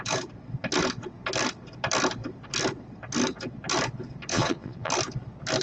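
Socket wrench ratcheting as it is worked back and forth to loosen a bicycle's rear axle nut: a short burst of pawl clicks on each return stroke, nearly two a second.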